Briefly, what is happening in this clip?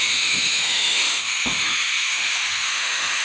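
Handheld angle grinder running continuously against corrugated Tufdeck steel decking, its disc cutting the sheet metal with a loud, steady, high-pitched noise.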